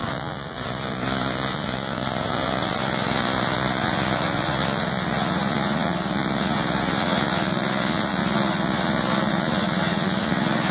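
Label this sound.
lawn mower engine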